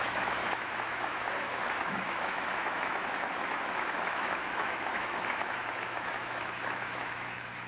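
Audience applauding: a steady, dense clatter of many hands that tapers off near the end.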